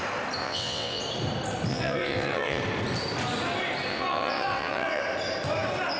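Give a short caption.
Basketball game sounds in a gym: a ball bouncing on a hardwood court amid the voices of players and spectators, echoing in a large hall.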